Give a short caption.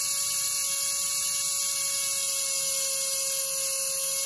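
Small yellow plastic DC gear motor running steadily off a bench power board.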